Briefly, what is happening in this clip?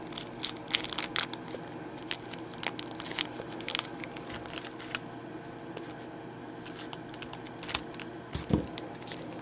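Trading-card booster pack wrapper being torn open by hand.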